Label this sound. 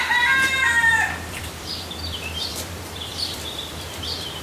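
rooster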